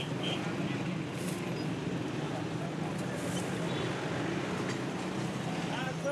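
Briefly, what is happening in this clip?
Steady street traffic and motor noise, with voices in the background.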